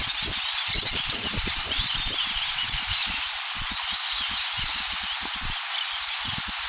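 A steady, high insect chorus, with soft irregular low thumps of water lapping close to the camera.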